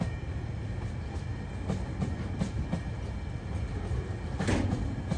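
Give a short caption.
Freight train of loaded container wagons rolling past: a steady rumble of steel wheels on rail, with clickety-clack and a few sharp knocks.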